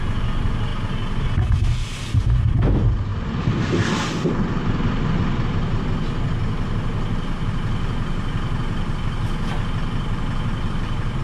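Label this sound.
truck engine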